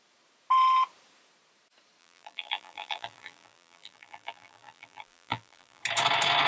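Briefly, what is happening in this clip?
Hobbywing QuicRun Fusion SE brushless motor and ESC powering up: a click.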